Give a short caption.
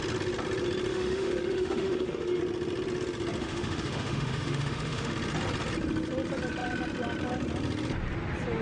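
Motorcycle engine of a tricycle (motorcycle with sidecar) running while riding, noisy.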